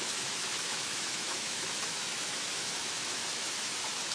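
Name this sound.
rain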